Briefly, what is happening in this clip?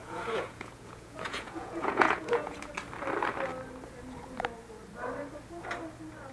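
Plastic packaging rustling and crinkling as foam and foil wrap are pulled off a plastic candy jar and the jar is handled, with irregular knocks and clicks.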